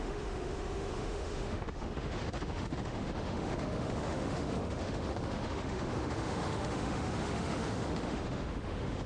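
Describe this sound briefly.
Helicopter engine and rotor running loud and steady, heard from inside the cabin as it lifts off and climbs.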